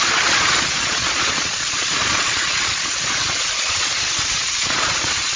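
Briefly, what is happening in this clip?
Steam car-wash wand blasting a jet of steam onto a car.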